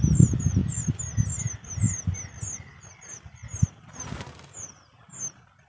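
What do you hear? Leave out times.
Songbird nestlings begging from a nest hole in a cliff.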